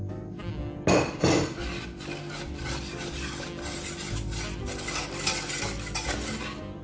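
Two sharp knocks of a metal spoon a little over half a second in, then a wire balloon whisk beating flour into a thick egg-and-sugar batter in a nonstick saucepan: a fast, rhythmic scraping swish against the pan that stops near the end.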